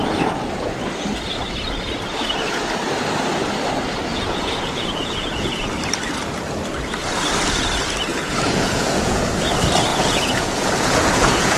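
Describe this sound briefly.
Wind buffeting the microphone over the wash of sea waves around a boat.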